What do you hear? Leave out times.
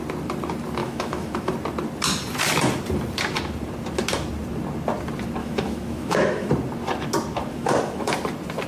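Screwdriver turning the screws that hold the plastic air cover on a Riello RDB oil burner: a run of sharp, irregular clicks and taps as the tool works the screw and the cover is handled.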